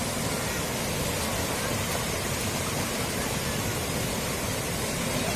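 Water rushing steadily over a small rocky waterfall and down a stream.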